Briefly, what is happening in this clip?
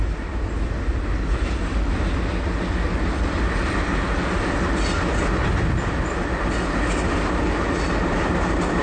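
Twin WDM3D ALCO diesel-electric locomotives hauling a freight train past at close range. The engine rumble is steady under the clatter of wagon wheels over the rails.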